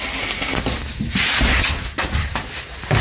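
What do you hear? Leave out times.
Footsteps going down basement stairs: a string of irregular thumps, with handling noise from a handheld camera.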